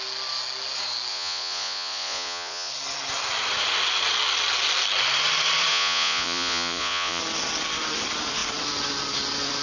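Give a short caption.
Angle grinder with a sanding disc running and sanding a wooden block, its pitch wavering as it is pressed and eased.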